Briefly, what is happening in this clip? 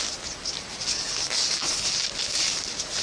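Circular knitting needles and yarn working purl stitches: soft rustling of the yarn with scattered light clicks of the needle tips.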